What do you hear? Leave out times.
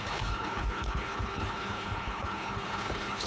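A steady appliance or fan hum in a small room.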